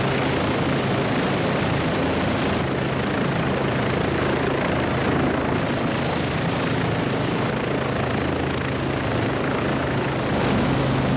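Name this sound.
helicopter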